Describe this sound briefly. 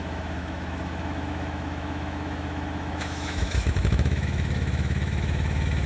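Kubota compact tractor's diesel engine running steadily.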